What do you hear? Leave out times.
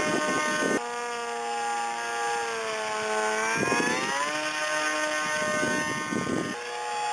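RC model airplane's motor and propeller in flight, its pitch rising and falling as the throttle changes.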